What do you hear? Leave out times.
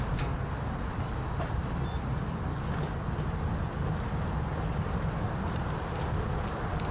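Steady rumble of wind and tyre noise from a mountain bike rolling over pavement, picked up by a camera mounted on the bike, with a few sharp clicks and rattles from the bike.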